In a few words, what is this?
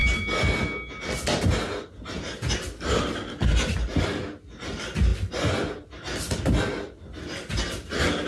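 panting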